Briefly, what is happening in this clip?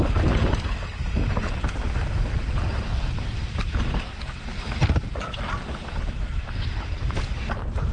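Mountain bike riding a dirt trail: wind buffeting the microphone over a steady rumble of tyres on the ground, with scattered knocks and clatters from the bike.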